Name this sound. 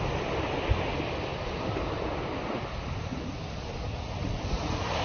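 sea waves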